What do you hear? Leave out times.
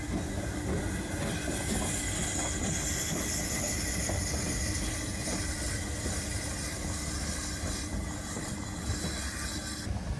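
0 gauge model tank locomotive running along the track, its wheels rattling and clicking over the rail joints over a steady hum.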